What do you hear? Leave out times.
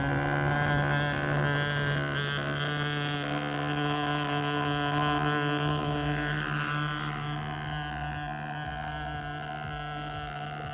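Radio-controlled model Cessna 182's motor running at high throttle as the plane takes off and flies overhead.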